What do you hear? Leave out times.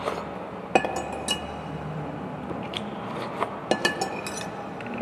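Metal spoon and fork clinking and scraping against a glass bowl in irregular, sharp taps, some with a brief glassy ring, along with soft chewing of noodles.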